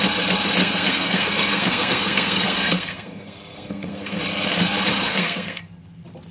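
Reliable Barracuda walking-foot sewing machine stitching a slow straight seam through canvas under light foot-pedal pressure. It runs steadily, drops off about two and a half seconds in, runs again more quietly, then stops about five and a half seconds in.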